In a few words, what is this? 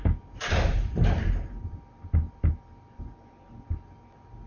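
mouse click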